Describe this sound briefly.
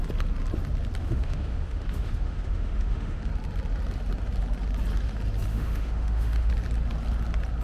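Footsteps walking on a wet street, under a steady low rumble on a small camera microphone.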